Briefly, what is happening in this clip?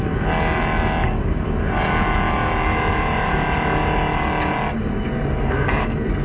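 Porsche 944 Spec race car's four-cylinder engine running hard at racing speed, its pitch climbing as it pulls through the gears, broken several times by short lifts off the throttle for shifts and braking.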